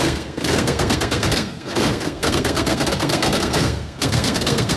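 Rapid hand drumming and rattling on a small metal cantilever toolbox, its fold-out trays clattering open and shut, in fast rolls of sharp metallic hits broken by brief pauses about two and four seconds in.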